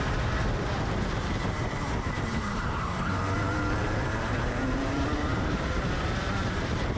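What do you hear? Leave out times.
Rotax Max 125 cc single-cylinder two-stroke kart engine running hard on a lap, its pitch climbing on each straight and dropping off into the corners, over and over.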